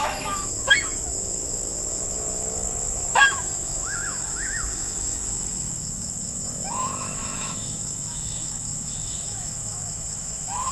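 Insects chirring in a steady high-pitched drone, with two sharp clicks and a few faint short calls.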